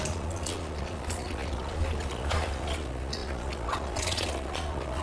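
People biting and chewing pani puri, the crisp hollow puri shells crunching in short crackly clicks, with one sharper crunch about two seconds in, over a steady low hum.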